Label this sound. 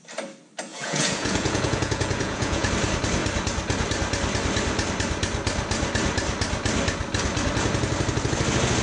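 go-kart engine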